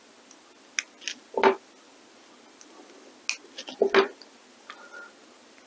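BBs clicking into place as they are pressed one at a time into the mock shells of a CO2 Schofield replica revolver. A few short sharp clicks, two of them louder, about two and a half seconds apart.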